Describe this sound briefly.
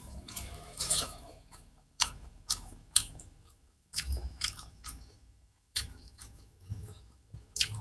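Close-up eating sounds: a person chewing a mouthful of rice and side dishes.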